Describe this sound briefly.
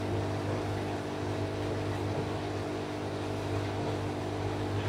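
Aquarium equipment running with a steady hum, an aquarium pump, with air bubbling from an air stone over it.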